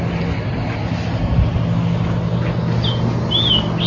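Outdoor garden ambience: a steady low hum under faint background noise, with a small bird chirping twice near the end.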